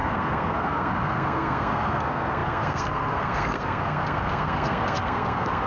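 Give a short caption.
Steady road traffic noise, with a few faint sharp clicks scattered through it.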